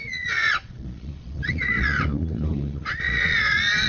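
Warthog screaming while pinned by a leopard: three high squeals, the last the longest, over a low rough rumble.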